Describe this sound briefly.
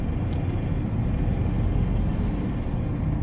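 Distant city road traffic: a steady low rumble of many vehicles blended together, heard from high above the city.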